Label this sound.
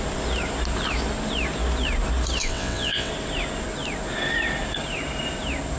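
bird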